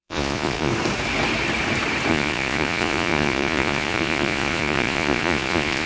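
Steady rain falling, an even hiss of rain on the surfaces around.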